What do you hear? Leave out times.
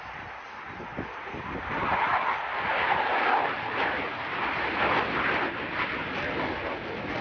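Dassault Rafale fighter jet, its twin Snecma M88 turbofans making loud, rough jet noise as it flies its display overhead.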